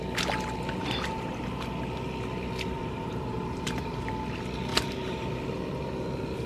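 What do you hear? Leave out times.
A motor running steadily.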